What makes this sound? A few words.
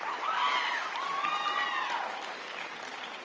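audience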